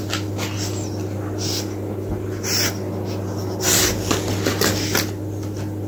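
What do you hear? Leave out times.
Pug moving about on a quilted blanket right against the microphone: soft rustling and scratching.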